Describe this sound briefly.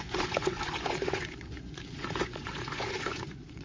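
Hands dipping and crushing a crunchy, crumbly grey block in a bucket of water: a steady mix of sloshing, splashing and gritty crumbling, with grains and powder pouring into the water.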